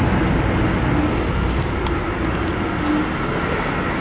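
Cabin noise of a Sapsan high-speed electric train running at speed: a steady low rumble and rushing noise with a faint steady hum, and light clicks now and then.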